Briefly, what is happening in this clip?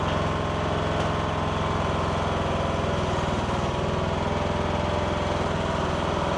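Kohler Courage engine of a Troy-Bilt Bronco lawn tractor running steadily.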